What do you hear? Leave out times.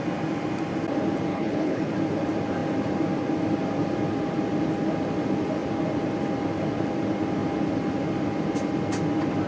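Airliner cabin noise during descent: the steady drone of the jet engines and rushing air with a constant hum. A few light clicks sound through it.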